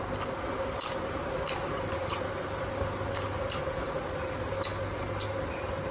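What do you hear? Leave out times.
Close-up chewing of crisp raw fruit.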